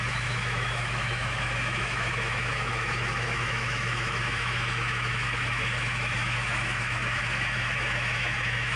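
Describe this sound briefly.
N-scale model trains running on the layout: a steady whir of the locomotive motors and wheels on the track, with a low hum.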